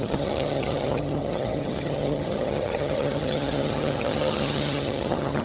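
Longboard wheels rolling fast down an asphalt road, a steady rumbling road noise, with wind buffeting the microphone.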